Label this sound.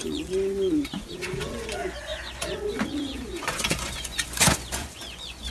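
pigeon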